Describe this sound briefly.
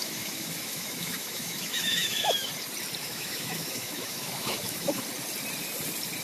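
Water trickling under a steady hiss, with a few faint clicks and knocks.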